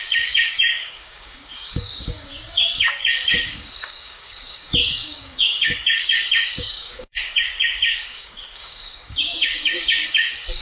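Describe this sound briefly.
Bird calling: a few short single whistles.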